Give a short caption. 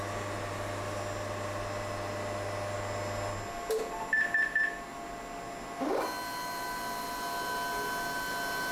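Hologic DEXA body scanner's motors whining steadily as the table and overhead scanning arm move through a whole-body scan. The pitch changes in steps a few times as the motion changes.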